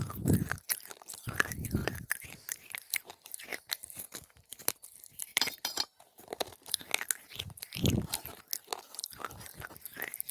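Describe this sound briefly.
Close-up crunching and chewing of broken fired-clay pot pieces: many sharp, brittle cracks as the shards are bitten and ground between the teeth, with a few dull low thumps.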